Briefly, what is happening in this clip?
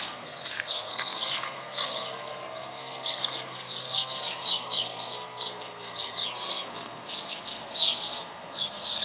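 Many small birds chirping at once: a dense chorus of quick, high, overlapping chirps.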